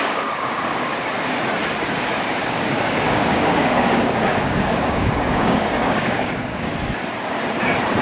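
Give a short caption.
Express passenger train's coaches rushing past at about 130 km/h, wheels clattering over the rail joints.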